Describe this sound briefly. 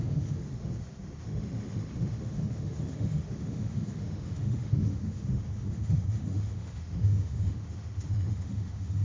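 Heavy rain on the cabin's corrugated translucent roof: a steady rush of rain with a deep, flickering drumming rumble underneath.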